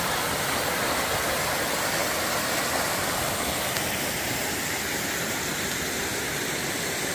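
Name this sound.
river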